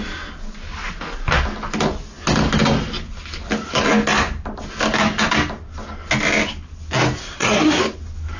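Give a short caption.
Washing machine hoses being handled and fitted at a wall outlet box: a corrugated plastic drain hose pushed into the drain and braided supply hoses brought up to the valves, giving irregular knocks, rubbing and clatter.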